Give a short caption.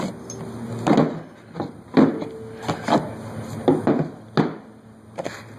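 Metal-backed rear brake pads for a BMW X3 being set down one after another on a hard surface: about six sharp clacks at irregular intervals, with handling rustle between them.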